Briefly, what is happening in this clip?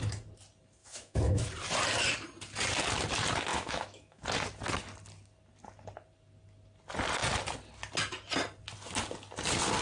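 Plastic bag crinkling as chopped onion is tipped out of it into a nonstick frying pan of oil, with the pieces dropping onto the pan and a few knocks.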